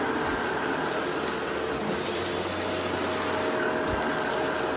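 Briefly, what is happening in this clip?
Bissell vacuum cleaner running over a rug with its brushroll.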